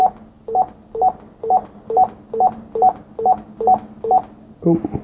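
Baofeng UV-5RE Plus handheld radio's key beep, sounding with each press of a button while the settings menu is scrolled: about a dozen short, even beeps, about two a second, followed near the end by a brief louder sound.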